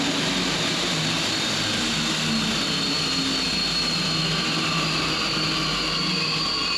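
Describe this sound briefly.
Santiago Metro Line 2 rubber-tyred train running through the station, a steady loud running noise with motor whine tones slowly shifting in pitch.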